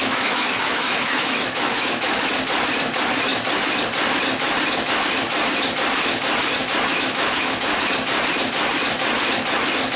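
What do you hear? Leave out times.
A metal type-casting machine running, a loud, steady, fast clatter of many small mechanical clicks.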